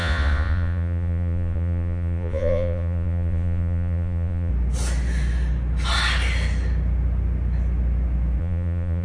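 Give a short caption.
A steady low hum, with a person's audible breaths on top.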